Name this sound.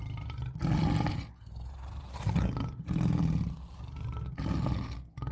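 animal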